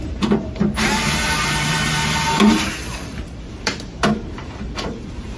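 A small electric screwdriver turning the screws of a griddle's sheet-metal side panel. It gives short whirs, then a steady whine for about two seconds that ends in a sharp click, followed by a few more brief whirs and clicks.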